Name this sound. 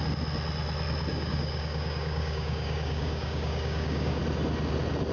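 truck engine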